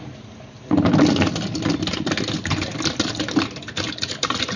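Coloured sago pearls tumbling out of a metal pot into a plastic container: a dense run of small pattering clicks that starts about half a second in and stops near the end, after a single sharp knock just at the start.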